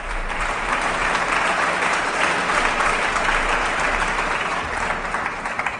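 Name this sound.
audience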